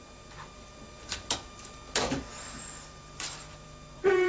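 Scattered sharp clicks and knocks from handling the Docklands Light Railway train's coupler equipment. About three and a half seconds in comes a loud, steady pitched tone lasting well under a second.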